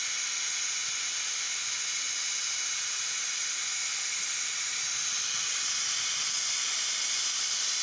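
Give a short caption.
Electric heat gun blowing hot air to shrink heat-shrink tubing: a steady fan whine with several high tones over a hiss.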